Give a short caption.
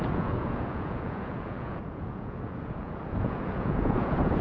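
Whitewater rapids rushing steadily around a kayak, heard close up from the boat with a heavy low rumble.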